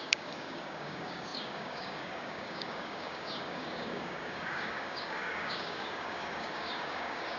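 Outdoor city ambience: a steady hum of traffic with small birds chirping now and then, and one sharp click just after the start.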